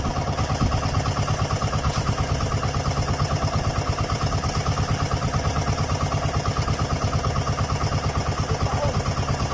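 Outrigger fishing boat's engine running steadily with a fast, even chugging beat.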